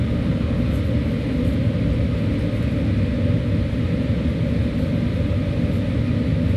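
Air conditioner running with a steady low rumble.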